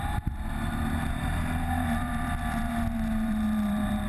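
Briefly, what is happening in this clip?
BMW K75 motorcycle's inline three-cylinder engine running under way, its note rising and falling with the throttle through the bends, with a few brief dips in loudness, recorded from the windshield.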